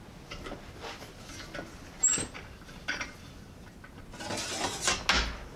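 Hand-cranked Eastwood bead roller pressing a bead into a 16-gauge steel panel: scattered metallic clicks and clunks from the crank and dies, with a brief squeak about two seconds in. Near the end comes a longer scraping rattle as the steel sheet is handled and pulled from the rollers.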